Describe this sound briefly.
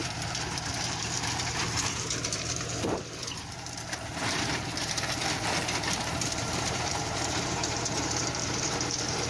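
John Deere 5045 D PowerPro tractor's three-cylinder diesel engine running steadily under load while pulling a Sonalika rotavator through hard, dry soil, with the rotavator churning the ground. The engine holds its revs without strain.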